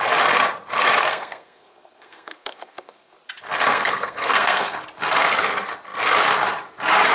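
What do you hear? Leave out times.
Small clicks and knocks of snap-together plastic toy bricks as a building-block truck cab is handled and its hinged cab tilted.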